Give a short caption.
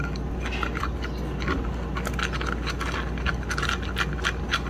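Light irregular clicks and scrapes of a fluted metal tart mold being handled and brushed inside with butter using a silicone pastry brush.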